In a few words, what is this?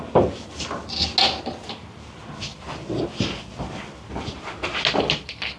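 handling noise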